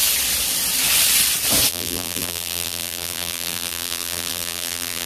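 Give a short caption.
Ribeye medallions searing in a hot cast iron skillet, a steady sizzle and hiss of meat and fat frying over high heat.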